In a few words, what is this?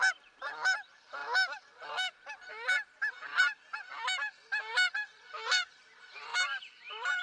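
goose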